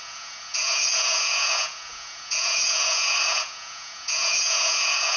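Bench-grinder work sound from the sound decoder of a Märklin H0 model Zweiwege-Unimog, played through the model's small loudspeaker. A grinding noise comes in bursts of about a second, three of them, with short pauses of faint hiss between.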